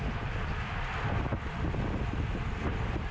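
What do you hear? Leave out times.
Steady wind buffeting the microphone, a loud rushing noise with a heavy low rumble, as on a camera riding along in a bicycle race.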